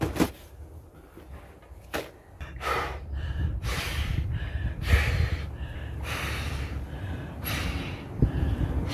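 A person blowing up a vinyl inflatable pool float by mouth, breathing into its valve. The blows and breaths come roughly once a second, starting a couple of seconds in.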